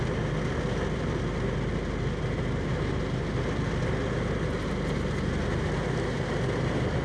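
Steady rain falling, an even hiss with a faint low hum beneath it.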